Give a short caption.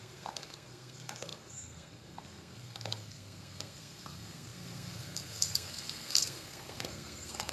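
A dog crunching and chewing dry kibble from a bowl, with irregular sharp crunches, a few of them much louder than the rest.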